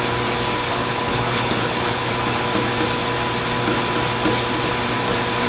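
Pencil scratching on drawing paper in quick, light sketching strokes, a few a second with a brief pause midway, as loose curved lines are roughed in.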